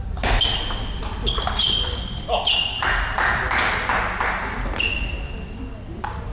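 Celluloid table tennis ball hit back and forth in a rally: a quick run of sharp, ringing pings as it strikes bat and table, then a few scattered clicks once play stops.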